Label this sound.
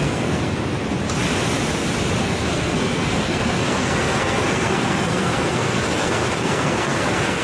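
ocean surf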